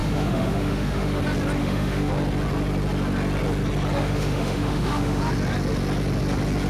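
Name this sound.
motorcycle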